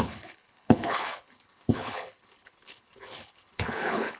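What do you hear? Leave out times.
A spatula scrapes and knocks against a frying pan as scrambling egg and onions are stirred and broken into pieces, over a faint sizzle of frying. The strokes come in uneven bursts.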